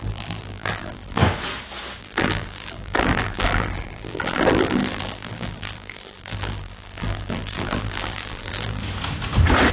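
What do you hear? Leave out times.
A wheeled office chair being brought over and set in place: a string of irregular knocks and clunks from its frame and castors, with some shuffling.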